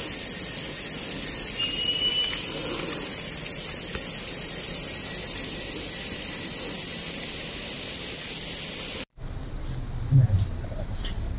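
Rainforest insects shrilling in a steady high-pitched drone. It cuts off abruptly about eight and a half seconds in, giving way to quieter forest sound with faint, evenly spaced high chirps.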